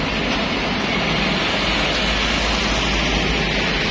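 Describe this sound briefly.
Steady road traffic noise, an even hiss with a low rumble beneath.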